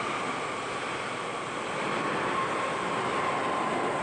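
Arriving Boeing 777 jet airliner's engines: a steady jet rush with a whine that slowly falls in pitch as the aircraft passes.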